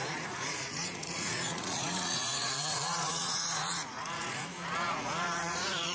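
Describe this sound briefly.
Several large-scale 2WD Baja RC buggies' small two-stroke petrol engines racing, their pitches overlapping and repeatedly rising and falling as they rev up and back off.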